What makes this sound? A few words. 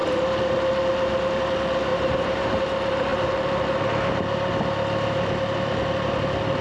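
motorbike engine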